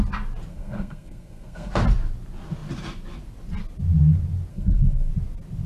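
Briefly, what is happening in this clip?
Cardboard box being handled and turned over on a table: faint scrapes and soft knocks of cardboard.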